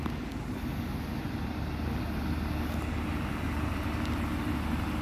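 Northern Ireland Railways Class 3000 diesel multiple unit drawing into the station: a steady low engine hum that grows gradually louder as the train approaches.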